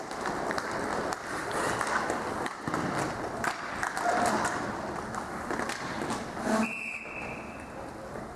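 Roller hockey play: inline skate wheels rolling and scraping on the plastic rink floor, with sticks clacking on the puck and players' voices calling out. A single whistle blast, held about a second and dipping slightly, comes about seven seconds in.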